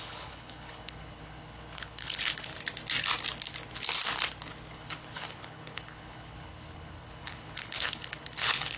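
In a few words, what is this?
foil wrapper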